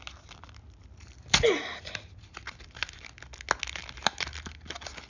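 Cardboard backing of a Pokémon card blister pack being torn and peeled open by hand, with crinkling packaging and many small crackles. One loud sharp rip comes about one and a half seconds in.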